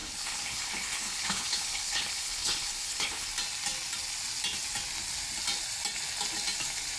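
Sliced shallots, curry leaves and crushed garlic frying in hot oil in a stainless steel pan with a steady sizzle, while a perforated steel spatula stirs them, scraping and clicking against the pan at irregular moments.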